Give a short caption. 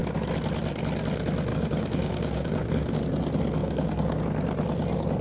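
A steady engine drone: an engine running at a constant speed, with no rise or fall.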